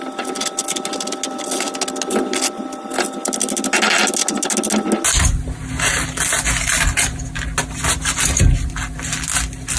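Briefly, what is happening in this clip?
Handling sounds of making jam toast: a fork scraping and clinking on a ceramic plate while jam is spread and the toast torn apart.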